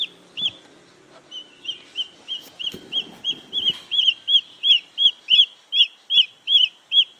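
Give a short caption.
Junglefowl chick peeping over and over.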